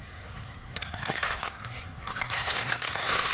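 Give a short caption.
Loose brass ammunition cartridges clinking and rattling together as handfuls are shaken out of a cloth bundle onto a heap.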